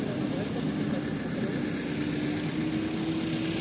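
A vehicle engine idling steadily under an even hiss, with a faint hum that rises slightly in pitch.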